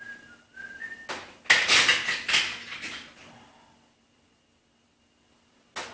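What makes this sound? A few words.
hand tools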